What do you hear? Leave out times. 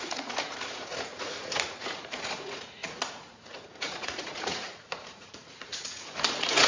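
Brown kraft-paper plant wrapping being cut and pulled open by hand.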